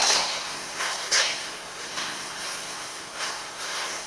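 Workshop handling noise as tools are put down on the bench: a loud, short clatter just after the start and a smaller one about a second later, then a few light knocks near the end.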